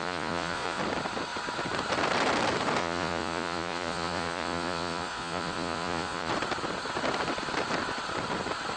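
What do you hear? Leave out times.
Motorcycle riding at road speed, heard from a bike-mounted camera: a steady rush of wind and engine drone, with crackling wind buffeting on the microphone. The rush swells a couple of times, briefly.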